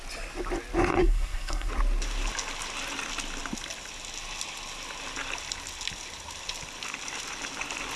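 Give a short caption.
Sea water sloshing and splashing at the surface, with one sharp knock, as a large grouper is handled beside a float.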